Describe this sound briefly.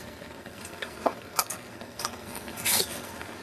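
Soft scattered clicks and light knocks of hands handling items at a lab bench.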